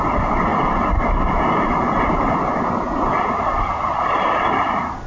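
A person blowing into a dry-grass tinder nest to coax a smouldering ember into flame: a breathy rushing in two long, steady breaths that stop about four and a half seconds in.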